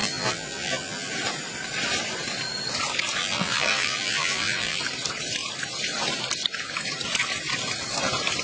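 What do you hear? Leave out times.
Light crackles and rustles of palm-leaf strips being woven into a shelter wall, over a steady high insect drone.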